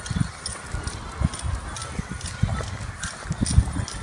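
Footsteps of a person and a small dog walking on a paved sidewalk: irregular dull thuds, several a second, with light ticks over them.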